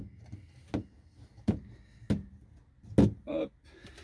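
Six or so sharp knocks and clacks at uneven intervals, from hand work on a homemade laptop support being set to a steeper angle. The last knock, near the end, rings briefly.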